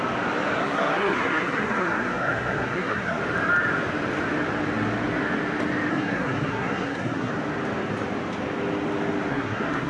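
Steady city street traffic noise heard from a moving bicycle, an even hiss of vehicles and road with a faint low hum under it. A brief, louder high sound stands out about four seconds in.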